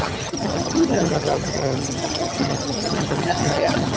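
Indistinct, overlapping voices.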